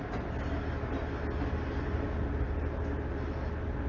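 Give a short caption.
Tenryu Hamanako Railway TH9200 diesel railcar running, heard from inside the cab: a steady low rumble of engine and wheels.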